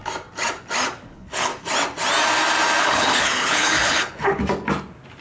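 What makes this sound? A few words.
cordless drill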